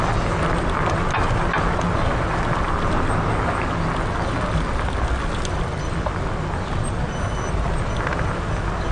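Steady low rumble of a bicycle rolling along a city street, with two sharp clicks about one and a half seconds in.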